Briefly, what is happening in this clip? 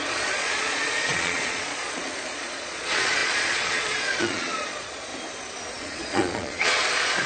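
Corded electric drill boring holes into a kitchen cabinet's back panel to treat it for termites.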